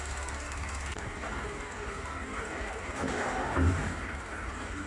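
Farm tractor engine running steadily at low revs, a low rumble. A single loud knock comes about three and a half seconds in.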